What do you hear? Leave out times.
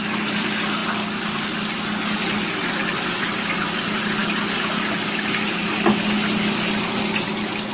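Kitchen tap running steadily into a sink.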